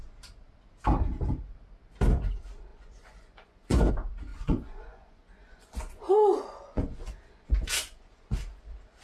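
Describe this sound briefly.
Split firewood being handled: irregular wooden knocks and thumps as pieces are picked up and set down, mixed with footsteps on a wooden plank floor.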